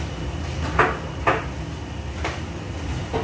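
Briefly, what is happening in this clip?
Kitchen handling sounds over a steady background hum: a few light knocks and clinks of cookware and cupboard doors.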